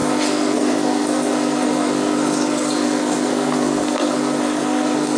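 Aquarium filter and pump running: a steady low hum under water trickling and dripping into the tank, with small scattered drips and one sharper tick a little past halfway.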